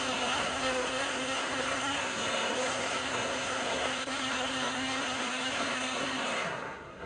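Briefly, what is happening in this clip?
High-powered countertop blender blending almond milk with soaked dates and cocoa. After a few light clicks.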